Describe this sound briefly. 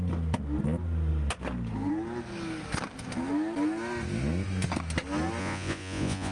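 BMW 3 Series Compact engine revved hard again and again.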